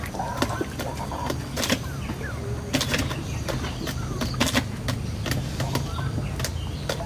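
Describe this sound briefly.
Chickens in a coop flapping their wings and shuffling, with a few short calls.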